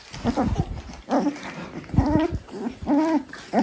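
Dalmatian puppies whimpering: a string of about five short, wavering whines.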